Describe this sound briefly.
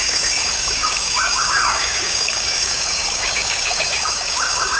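Rainforest ambience: a brook trickling steadily, with birds calling now and then over a steady high-pitched hum.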